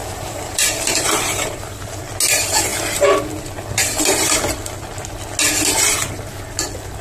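Metal spoon stirring cooked vegetables in an aluminium pressure cooker, clinking and scraping against the pot's sides in five or so short bouts.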